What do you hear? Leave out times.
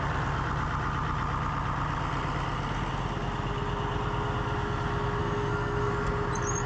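White 4-150 tractor's Caterpillar 3208 V8 diesel running steadily. It does not want to stay running, and the owner suspects it is drawing air in somewhere.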